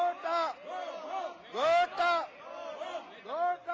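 A group of men chanting the slogan "Go home, Gota" in unison. Loud paired shouts come roughly every two seconds, with quieter chanting between them.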